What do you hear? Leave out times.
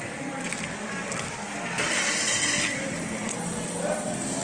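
Night-time town-centre street ambience.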